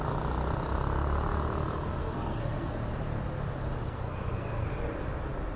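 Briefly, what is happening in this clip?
Motorcycle ride in city traffic: the bike's engine running with steady road and wind noise, a continuous low rumble with no distinct events.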